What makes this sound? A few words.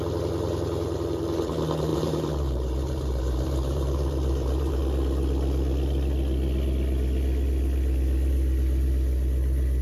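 car engine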